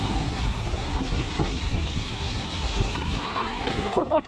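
Wind rushing over an action camera's microphone as a mountain bike rides fast down a dirt downhill trail, mixed with a low rumble from the bike and tyres. The noise sets in abruptly and cuts off about four seconds in, with a voice after it.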